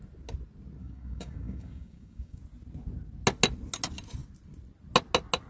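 Sharp knocks, single at first and then in quick groups of two and three, over a low rumble.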